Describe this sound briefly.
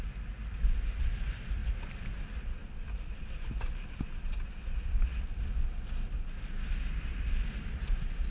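Alpine coaster sled running fast down its steel rails: a steady, uneven low rumble from the wheels on the track mixed with wind buffeting the microphone, with occasional clicks.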